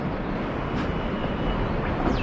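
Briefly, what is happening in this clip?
Steady wash of ocean surf with birds calling over it.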